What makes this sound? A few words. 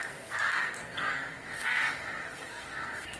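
bird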